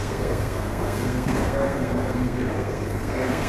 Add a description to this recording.
Announcement in aeroport in Novokuznetsk (Western Siberia)